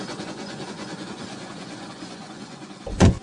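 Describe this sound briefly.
Battery-powered Rail King toy trains running on plastic track: a steady small-motor whir with a fast rattle of wheels on the track.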